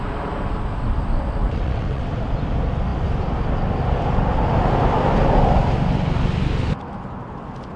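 Outdoor traffic noise: a vehicle passes, swelling and fading about four and a half to five and a half seconds in. The sound cuts abruptly to quieter, steady outdoor background about six and a half seconds in.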